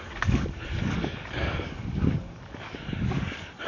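Footsteps on the woodland ground, a soft low thud roughly every half second to second.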